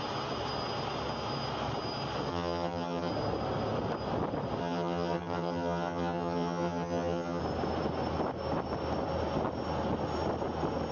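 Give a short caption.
A Swedish T56-class torpedo boat's CRM 18DSS turbocharged diesels running flat out at about 37 knots, heard from the open aft deck over rushing wind and wake.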